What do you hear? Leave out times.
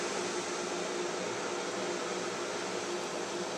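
Big shop vacuum running steadily at the nozzle, a constant rush of air with a steady motor whine.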